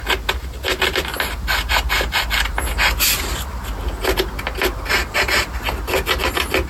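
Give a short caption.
Pencil scratching on the wooden planking of a model ship hull in many short strokes, marking out lines. Faint throughout.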